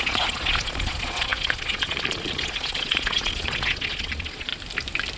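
Duck legs deep-frying in hot oil in a wok: a steady, dense sizzle and crackle of many tiny pops, easing slightly near the end.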